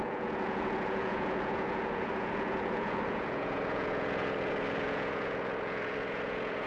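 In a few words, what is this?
helicopter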